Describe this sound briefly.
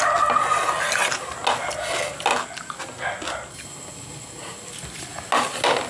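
Close-miked eating: crisp wavy potato chips and Kurkure crunching and being chewed, in many short irregular crunches.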